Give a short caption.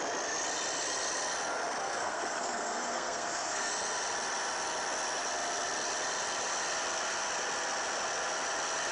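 Caterpillar D8T bulldozer's C15 ACERT diesel engine running under load as the dozer pushes soil and brush, loud and steady.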